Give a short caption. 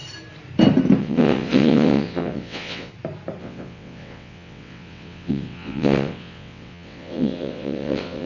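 Metal ceiling-fan motor parts being handled and fitted together.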